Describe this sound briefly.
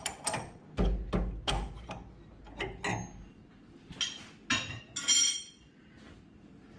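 Metal clinks and knocks of hand tools and the lathe's collet chuck as a small brass part is loosened and taken out of the collet.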